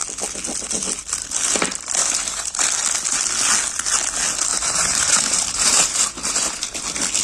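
Clear plastic packaging crinkling and rustling as hands open the bag of latex gloves and reach inside.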